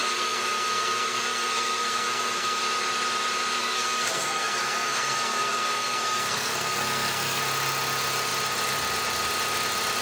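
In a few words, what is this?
milling machine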